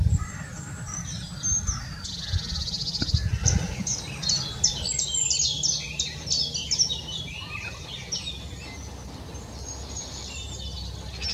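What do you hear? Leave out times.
Wild birds singing and calling in a mixed chorus, with runs of quick, high repeated notes, over a low steady rumble.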